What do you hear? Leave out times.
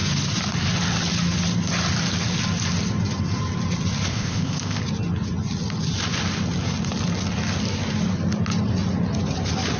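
Crumbly charcoal chunks being crushed by hand into a tub of water: sloshing and splashing with gritty crumbling, and a few sharp cracks.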